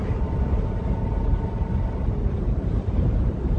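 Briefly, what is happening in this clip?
Ford F-350's 6.8-litre V10 with its catalytic converters removed, running under way and heard from inside the cab, mixed with wind rushing in through the open windows.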